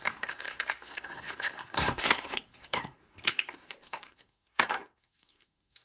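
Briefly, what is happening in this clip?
Unboxing noises.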